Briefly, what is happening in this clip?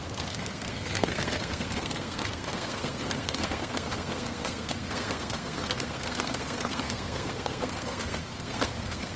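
Steady rain noise across a run of cut-together shots.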